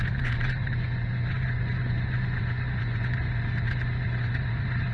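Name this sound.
motorcycle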